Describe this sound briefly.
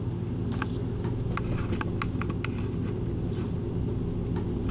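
Typing on an Apple MacBook keyboard.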